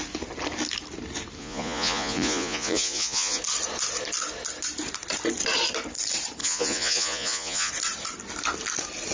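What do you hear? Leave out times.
Dishes and cutlery clinking and clattering in many irregular clicks.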